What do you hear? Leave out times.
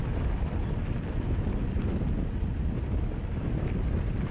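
Wind buffeting the action camera's microphone while a mountain bike rolls along a gravel road, with a constant crackle of the tyres crunching over loose stones.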